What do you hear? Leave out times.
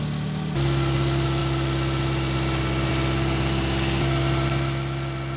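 Motorboat engine running steadily with a constant drone.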